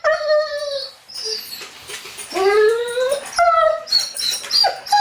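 Doberman whining: a string of high, gliding whines with short breaks, among them a longer whine that rises in pitch about two seconds in.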